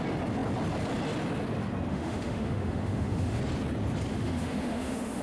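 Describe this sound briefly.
Double-stack intermodal freight train's well cars rolling past close by: steady loud noise of steel wheels on the rails, with the clickety-clack of wheels over the rail joints.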